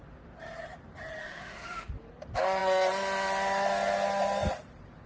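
Battery-powered handheld strapping tool on a plastic bale strap: two short motor whirs as it tensions the strap, the second slowing as the strap tightens. Then comes a louder steady buzz for about two seconds as it friction-welds the strap, ending in a click.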